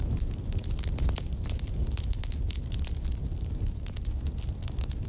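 Wood fire burning in a fireplace, logs crackling and popping irregularly over a low, steady rumble.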